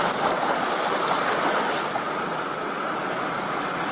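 Flash floodwater rushing fast across a road, a steady rush of moving water, picked up by a police body camera's microphone.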